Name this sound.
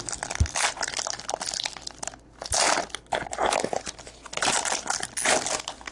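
card pack wrapper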